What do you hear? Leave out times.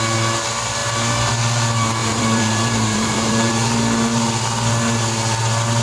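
Pneumatic random orbital sander running steadily as it dry-sands body filler on a car panel, a constant whine with the pad scuffing over the filler.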